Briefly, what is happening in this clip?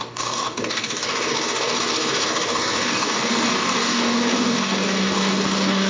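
Woodturning lathe running while a turning tool cuts a spinning blank of epoxy resin with embedded cassette tape.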